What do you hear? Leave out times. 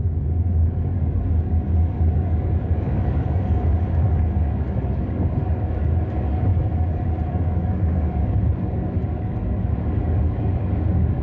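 Car engine and road noise heard from inside the moving car: a steady low hum.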